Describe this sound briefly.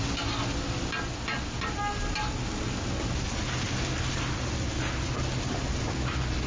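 Butter and egg-and-vegetable omelette patties sizzling on a hot flat griddle, with scattered sharp pops and clicks over a steady frying hiss and a low hum underneath.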